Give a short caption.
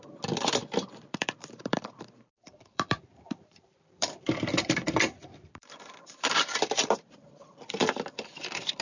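Clicking and clattering of a Sky+ HD set-top box's metal chassis and plastic casing being handled and slid apart, in irregular bursts.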